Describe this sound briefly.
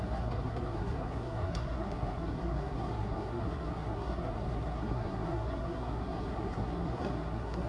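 Steady low hum and hiss of room noise.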